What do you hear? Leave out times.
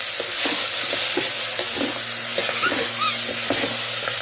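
Beef chunks with onion, garlic and ginger sizzling in the stainless steel inner pot of an Instant Pot, stirred with a wooden spoon that knocks and scrapes against the pot many times. A low steady hum runs underneath.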